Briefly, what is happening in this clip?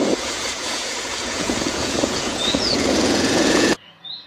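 Motorcycle riding noise, engine and wind on the microphone.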